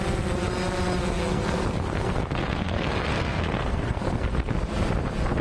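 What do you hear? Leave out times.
DJI quadcopter's motors and propellers running, heard through the onboard camera's microphone along with steady wind buffeting.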